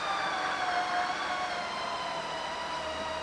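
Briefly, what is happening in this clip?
2006 Honda Gold Wing's 1.8-litre flat-six engine started on the electric starter, catching at once.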